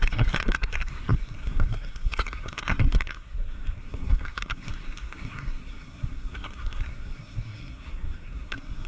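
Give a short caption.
Mountain bike descending a dirt trail at speed: a steady rush of wind on the microphone and tyre noise, broken by frequent irregular clattering knocks as the bike and its suspension rattle over bumps and roots.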